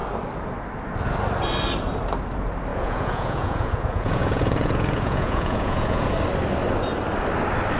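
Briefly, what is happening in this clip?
Road traffic noise as the cars of a convoy drive past.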